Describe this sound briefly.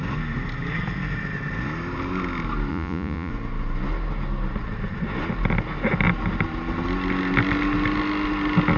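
Snowmobile engine running under way through powder snow.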